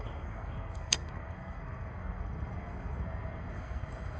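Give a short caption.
Steady low outdoor rumble.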